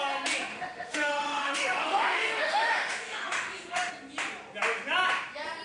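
Rhythmic hand claps at a pro wrestling show, about ten sharp claps that speed up from roughly one every two-thirds of a second to more than two a second, with voices shouting over them.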